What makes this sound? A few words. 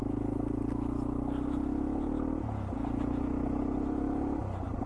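motorcycle engine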